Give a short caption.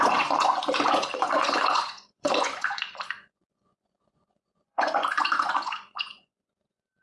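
Water poured from a tall aluminium drink can into a cup.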